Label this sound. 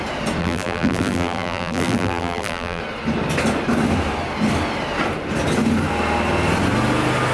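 utility vehicle engine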